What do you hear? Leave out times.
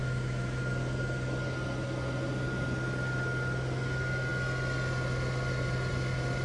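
Versa silage bagger running, a steady machine drone with a steady high whine over it, as its spiked feed auger turns through chopped alfalfa hay in the intake bin.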